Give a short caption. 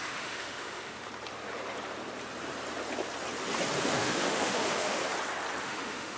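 Choppy sea waves washing and splashing.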